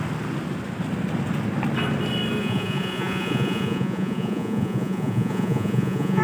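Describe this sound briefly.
Steady low engine rumble of road traffic and site machinery.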